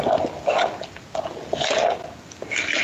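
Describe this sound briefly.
Spoon stirring a thick flour-and-water papier-mâché paste in a bowl: quiet, irregular wet scraping and squelching strokes as the added water is worked in.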